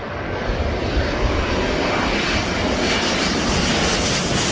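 Twin-engine jet airliner passing low overhead on landing approach, gear down: a steady jet engine rush that grows louder as it comes over.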